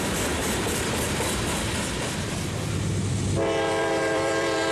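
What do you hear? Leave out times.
Freight train cars rolling by with a steady rumble and clatter of wheels on the rails, while a diesel locomotive's multi-chime air horn sounds four blasts.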